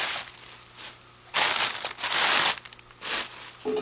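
Tissue paper crinkling and rustling in several bursts as a hand digs through it inside a cardboard box. The longest and loudest burst comes in the middle.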